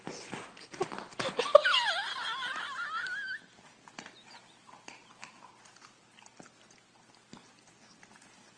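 A dog whining: a wavering high-pitched cry lasting about a second and a half, preceded by a run of clicks and knocks. Only faint scattered ticks follow.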